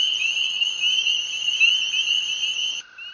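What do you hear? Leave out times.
Dense chorus of many frogs calling, a constant high-pitched pulsing peeping.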